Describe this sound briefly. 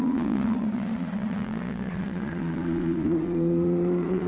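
Car engine under way, its pitch climbing as it pulls and falling back as it eases off or shifts, several times over.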